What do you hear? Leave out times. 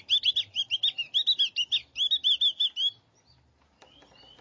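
Javan grey-throated white-eye (opior jawa) singing: a run of short falling chirps.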